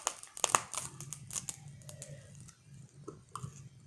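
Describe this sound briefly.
Boiled blue crab shell being cracked and pulled apart by hand.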